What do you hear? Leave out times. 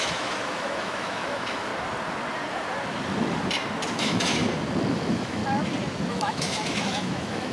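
Steady outdoor city noise, mostly traffic, with distant voices and scattered sharp clicks and taps.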